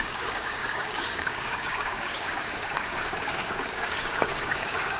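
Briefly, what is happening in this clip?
Shallow karst stream trickling over stones and draining away between rocks into a swallow hole, growing gradually louder.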